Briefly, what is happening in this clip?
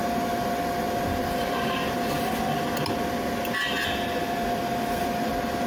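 Steady hum with a faint held tone from a micro resistance spot-welding bench, broken by a few short sharp clicks.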